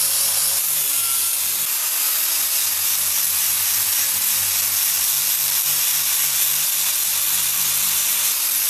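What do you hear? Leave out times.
Angle grinder with a sanding disc running steadily against the wooden handle scales of an old cleaver, a continuous grinding hiss over the motor's hum.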